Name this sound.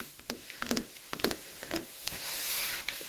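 toy figure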